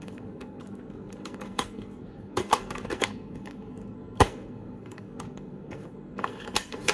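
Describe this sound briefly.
Plastic clicks and clacks from a spring airsoft AK-47 replica being handled, its magazine fitted into the well. The clicks come singly and in short bursts.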